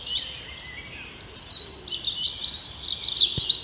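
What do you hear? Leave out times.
Several songbirds singing.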